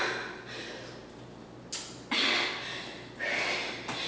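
A woman breathing hard in sharp, forceful puffs during a jump-back push-up exercise, with a quick thud of her bare feet landing on the mat about two seconds in.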